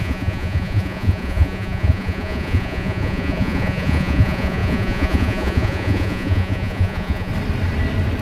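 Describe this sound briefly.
Intermodal freight train cars rolling past on the rails, a steady low rumble of wheels on track that swells and eases as the cars go by.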